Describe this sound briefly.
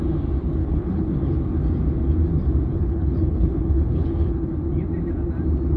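Car interior noise while driving in slow highway traffic: a steady low rumble of engine and tyres heard from inside the cabin, with a few short clicks here and there.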